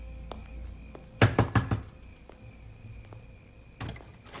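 Four quick knocks on a wooden front door about one and a half seconds in, then a few fainter clicks near the end, over crickets chirping steadily.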